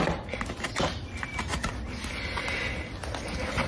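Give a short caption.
Farrier's hoof knife paring the sole of a hard, dry horse hoof.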